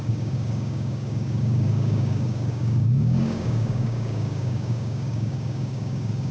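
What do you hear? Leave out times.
2014 Toyota Tacoma's TRD exhaust.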